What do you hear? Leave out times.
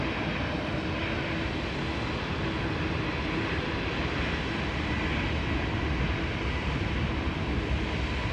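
Airbus A320neo's CFM LEAP-1A turbofans running steadily at low taxi thrust, a continuous jet rumble with a thin, high whine.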